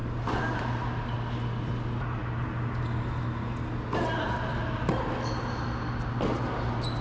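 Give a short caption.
Tennis balls struck and bouncing on an indoor hard court, a handful of sharp hits that echo through the hall, over a steady low hum.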